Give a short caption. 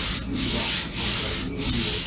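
Paper towel rubbing back and forth across a cutting mat in a series of faint, quick wiping strokes, cleaning off leftover chalk paste.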